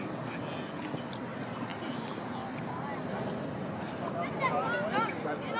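Youth soccer game ambience: children's and spectators' voices calling out across the field, growing louder in the last couple of seconds, over a steady outdoor background hiss. A few short, sharp taps are heard.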